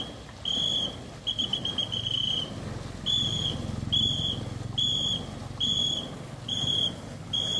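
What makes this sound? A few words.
whistle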